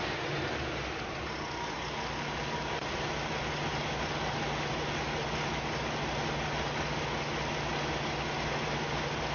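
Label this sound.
diesel engine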